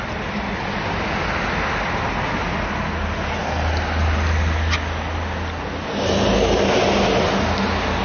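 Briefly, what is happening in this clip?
Engine and road noise from passing motor traffic.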